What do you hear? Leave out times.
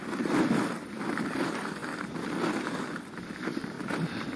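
Skis scraping and carving on packed snow.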